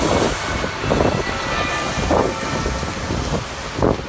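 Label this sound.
traffic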